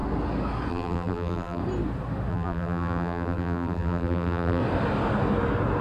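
Steady low rumble of background road traffic, with no distinct knocks or tool strikes.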